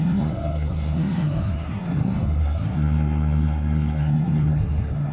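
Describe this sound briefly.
Deep, steady diesel drone of a large container ship passing under way, wavering slightly in loudness.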